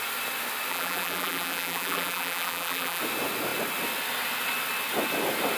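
Airbus A320 flight deck during the takeoff roll at takeoff thrust: steady engine and airflow noise, with an uneven rumble and knocking of the wheels running along the runway.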